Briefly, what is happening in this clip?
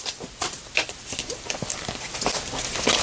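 Paper instruction manual being handled and unfolded.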